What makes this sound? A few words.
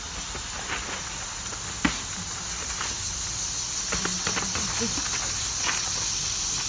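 boxing gloves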